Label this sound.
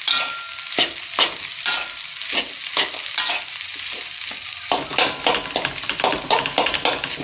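wok and spatula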